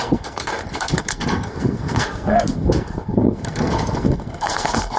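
Airsoft firefight at close range: scattered, irregular clicks and snaps of airsoft guns and gear, with faint distant shouting near the middle and the end.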